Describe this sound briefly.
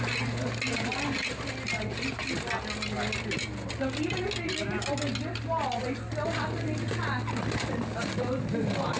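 Plate armour clinking and rattling as a line of armoured fighters walks, many small metal clicks, with low voices talking underneath.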